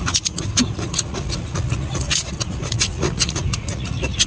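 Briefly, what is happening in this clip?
Crisp, irregular crackles and clicks of roasted shrimp shell being peeled apart by hand, mixed with chewing, over a steady low rumble.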